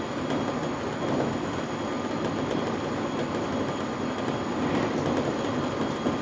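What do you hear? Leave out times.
701-series electric multiple unit running between stations, heard from its driving car: a steady rumble of wheels on rail with a few sharp rail-joint clicks.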